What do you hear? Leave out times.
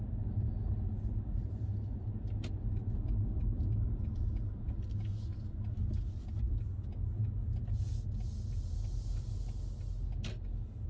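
Car driving on a road: a steady low rumble of engine and tyres, with several short bursts of hiss.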